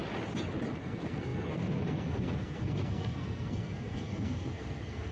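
Passenger train running at speed, heard from an open carriage window: a steady rumble with the wheels clattering over the track in irregular sharp clicks.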